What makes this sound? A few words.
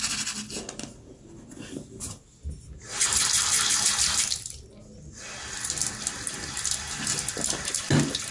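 faucet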